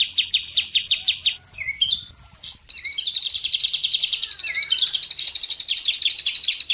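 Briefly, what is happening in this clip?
Recorded songs of a crested jay (cililin) and an olive-winged bulbul (kapas tembak) played together as a training 'master' for cage birds. The sound is a continuous, fast, rattling trill of rapidly repeated high notes, with short lower slurred whistles now and then.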